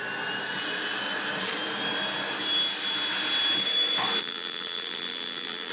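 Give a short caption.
Cecotec Conga Popstar 4070 H2O cordless vacuum in handheld mode.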